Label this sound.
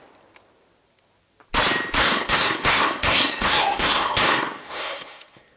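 revolver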